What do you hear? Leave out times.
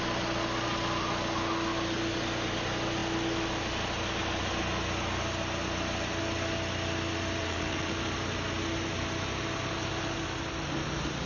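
Road traffic driving across a railway level crossing as the barriers lift: cars and a van pulling away and passing close by, steady engine and tyre noise.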